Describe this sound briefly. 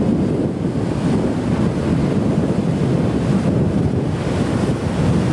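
Storm surf crashing against a sea wall in a dense, continuous roar, swelling louder and hissier a few times as breakers hit and throw up spray. Wind is buffeting the microphone.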